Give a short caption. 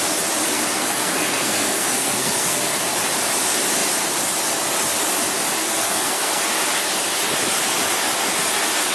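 Steady roar of airliner jet engines, with a faint steady whine.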